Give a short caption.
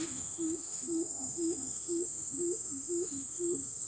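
Steady high-pitched insect trilling.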